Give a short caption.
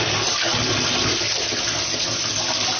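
Bath tap running hard, the water pouring through a mesh sieve holding a bubble bar and splashing into a filling, foaming bathtub.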